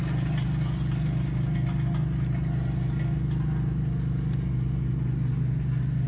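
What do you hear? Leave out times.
Heavy construction machine's diesel engine running at a steady speed with a constant hum and no change in pitch.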